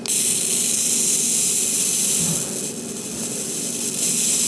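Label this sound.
arc lighter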